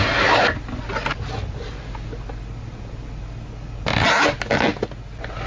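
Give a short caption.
Cotton-gloved hands handling a phone, its cardboard box and a plastic clip-on gamepad: short rubbing and sliding noises.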